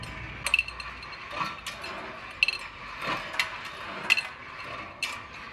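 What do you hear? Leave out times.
Hand-cranked wire kinetic sculpture running: its chain, sprockets and ratcheting reel click steadily, and 1/4-inch chrome steel balls clink and rattle along stainless steel wire tracks.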